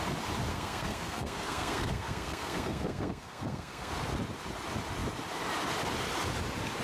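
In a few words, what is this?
wind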